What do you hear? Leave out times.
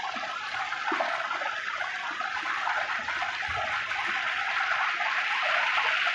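Stream water rushing and splashing steadily over rocks in a small cascade.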